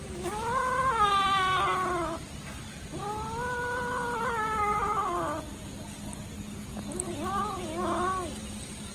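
A cat meowing three times: two long, drawn-out meows, then a shorter, wavering one near the end.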